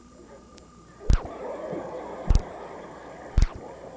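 Three sharp thumps about a second apart, with a studio audience laughing from the first one on.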